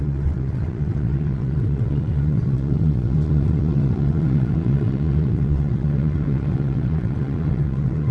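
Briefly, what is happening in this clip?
Cabin rumble inside a Boeing 777-300ER landing, with spoilers deployed: a steady low roar of GE90 engines, airflow and runway wheels.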